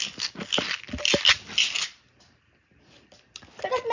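Handling noise: a rapid run of clicks and rustles as hands grab at and fumble with the phone for about two seconds, then a short silence.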